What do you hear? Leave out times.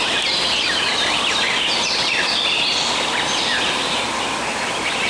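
Several songbirds singing at once, phrase after phrase overlapping without a break, over a steady soft hiss of running river water.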